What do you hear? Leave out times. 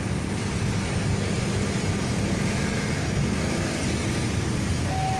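A level-crossing warning signal sounds four short, evenly spaced tones.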